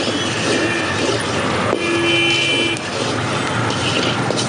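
Steady street traffic noise. A vehicle horn sounds for about a second near the middle, just after a sharp click.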